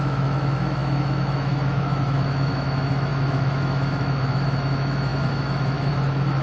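Steady machine hum with no change: a strong low drone with a faint high whine above it.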